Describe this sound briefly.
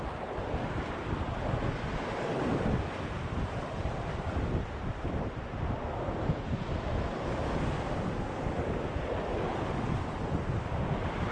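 Rushing whitewater of a river rapid around an open canoe, steady and loud.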